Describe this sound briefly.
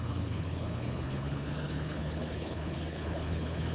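2021 Honda CBR650R's inline-four engine running under way at a steady pitch, which falls and climbs again a few times as the bike eases off and accelerates. Wind noise on the microphone runs through it.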